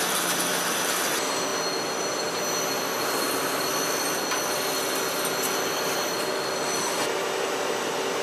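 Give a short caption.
Hi-TECH 230AL CNC turning center cutting metal, a steady machining whine with several fixed tones over a hiss. The sound changes abruptly a few times as it moves through different operations.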